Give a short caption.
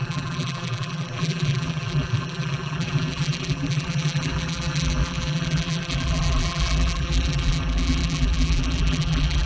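Onboard sound of an 80cc racing kart engine running hard at speed, loud and steady, its pitch rising and falling gently as the kart brakes and accelerates through the corners.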